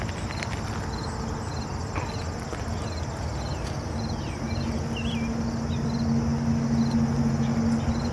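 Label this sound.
insects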